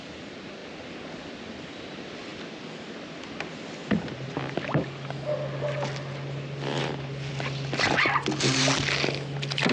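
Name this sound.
fish splashing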